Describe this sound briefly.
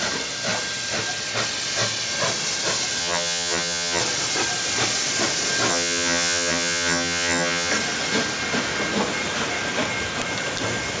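NSW 32 class steam locomotive 3237 passing with a hauled train.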